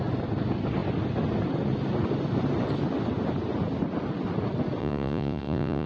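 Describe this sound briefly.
Riding noise from a motorcycle at road speed: the engine running under a steady rush of wind on the microphone.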